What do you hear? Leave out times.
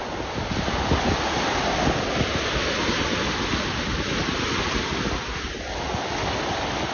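Small sea waves washing in and breaking at the shoreline.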